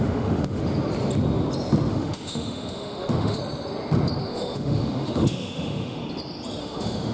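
A basketball dribbled on a hardwood court, with repeated bounces, players' running footsteps and short high sneaker squeaks on the floor.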